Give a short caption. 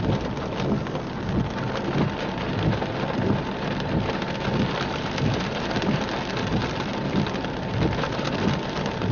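Heavy rain pelting a car's windshield and roof, heard from inside the car as a dense, steady patter of drops.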